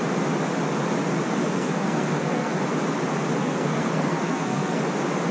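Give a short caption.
Steady rushing background noise, even and unchanging, with no distinct events.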